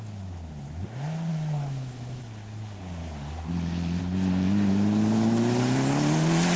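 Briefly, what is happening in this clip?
Mitsubishi Lancer Evolution rally car engine revving hard through the gears: its pitch climbs and drops sharply at each gear change, again and again. It grows louder and fainter as the car comes near and moves away through the corners.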